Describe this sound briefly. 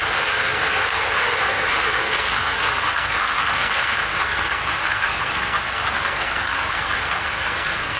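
Battery-powered Plarail toy train running on plastic track, its small motor whirring and wheels clattering.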